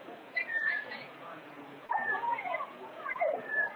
Soundscapes > Urban
Bells at a beach - Spiaggia Di Ponente, Genoa, Italy
Recording of church bells at a beach on the Genoan coast, Italy. 9/9/25
ambience, beach, bell, bells, coastal, nautical